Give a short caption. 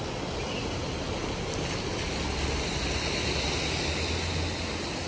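Steady rushing of a shallow rocky mountain river.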